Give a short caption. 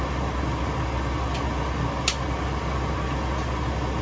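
Steady rumbling hum and hiss from a gas stove under a simmering pot of kimchi stew.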